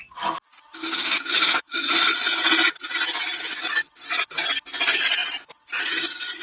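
Bowl gouge cutting the outside of a spinning wooden bowl blank on a lathe, turning away the old surface. The cut is a rough scraping, shearing noise that comes in several passes of a second or two each, with short breaks between them.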